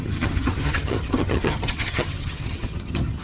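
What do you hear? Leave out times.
Brown packing paper rustling and crinkling as it is pulled from a shipping box and handled.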